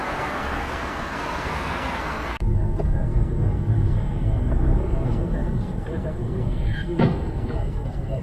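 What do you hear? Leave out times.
Dashcam audio from inside a car: a steady hiss of rain and tyre spray on a wet road.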